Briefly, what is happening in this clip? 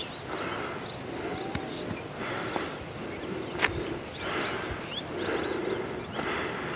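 Steady high-pitched chorus of insects trilling without a break.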